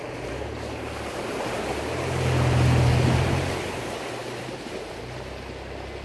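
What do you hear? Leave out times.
Four-wheel-drive vehicle's engine pulling through a muddy puddle, with water and mud splashing up against the body.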